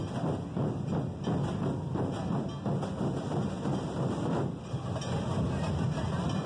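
A large group of festival street drums played with sticks, beating a loud, driving rhythm of about two strong beats a second, with crowd noise underneath.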